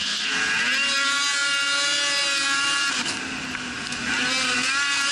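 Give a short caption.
Snowmobile engine running under throttle while riding, its pitch rising and falling with the throttle.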